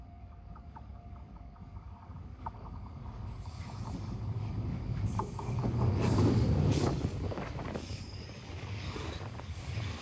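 Freight train passing: a DD200 diesel-electric locomotive hauling container wagons, its engine rumble growing louder as it nears. Wheels clack over the rail joints with a brief high squeal.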